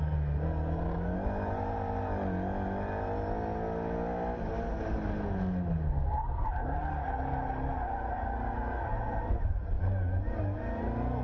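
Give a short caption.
Ford Escort Mk1 rally car's engine heard from inside the cabin, revving hard and falling back over and over as the car accelerates, brakes and shifts through a run of corners.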